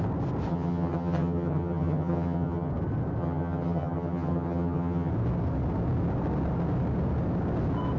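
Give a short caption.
Police car driving at high speed: loud, steady engine, tyre and wind noise inside the cruiser, with a faint siren wail rising and falling behind it.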